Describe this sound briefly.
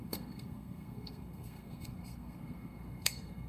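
A few faint, sharp clicks and snaps from a rubber band being stretched and looped over a button on a wooden popsicle stick.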